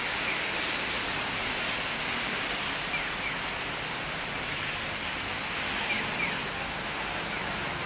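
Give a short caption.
Steady hiss of rain on a city street, mixed with traffic noise.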